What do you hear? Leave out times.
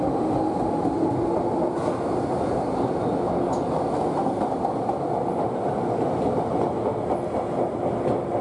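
Izukyu 2100 series electric train pulling out of the station.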